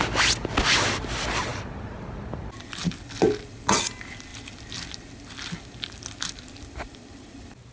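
Rustling and handling of a padded jacket's fabric, then sharp clinks of a spoon against a metal bowl, with soft eating and handling sounds that fade near the end.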